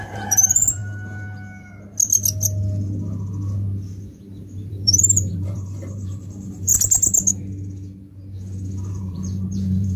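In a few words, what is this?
sunbird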